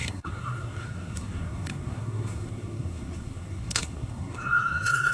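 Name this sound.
crab eating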